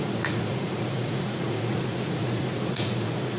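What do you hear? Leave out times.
A metal spoon clicking against the rim of a plastic cup: five sharp separate clicks.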